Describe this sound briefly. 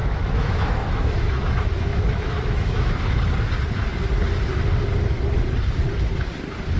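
Wind rushing over a helmet-mounted GoPro microphone during a downhill ski run, a steady low rumble, with the hiss of skis sliding and scraping on snow.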